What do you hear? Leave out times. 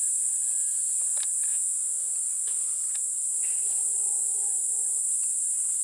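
A steady, high-pitched drone of rainforest insects, with occasional faint clicks.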